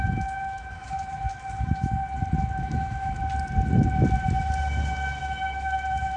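Outdoor tornado warning siren sounding a steady, unwavering tone, the sign of an active tornado warning. Gusty wind rumbles irregularly on the microphone underneath it.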